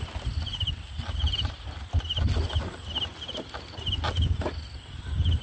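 Outdoor ambience: a short, high, pulsed chirp repeated about once a second, over low rumbling and a few soft knocks.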